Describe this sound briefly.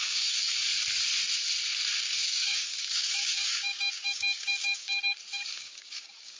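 Dry fallen leaves rustling and crunching as the searcher moves and sweeps the detector over them.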